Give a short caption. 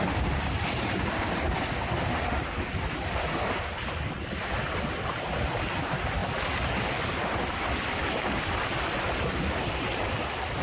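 Wind buffeting the microphone over the rush and splash of choppy water along the hulls of a Windrider 17 trimaran under sail, in uneven gusts.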